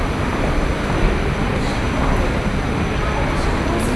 Xihu Station, Taipei - into the MRT station
walking into the MRT station, Sony PCM D50 + Soundman OKM II